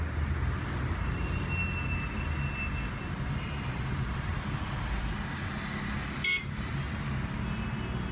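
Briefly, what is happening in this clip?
Congested road traffic heard from inside a car's cabin: a steady low rumble of engine and tyres.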